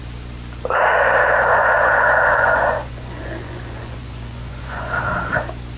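A person breathing out hard through the mouth, a long exhale lasting about two seconds, then a shorter, softer breath near the end, with the steady effort of an endurance exercise.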